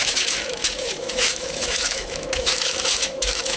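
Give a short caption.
Baking paper crinkling and rustling as it is handled and pressed into a round metal baking pan, with a steady hum from a bread machine kneading dough underneath.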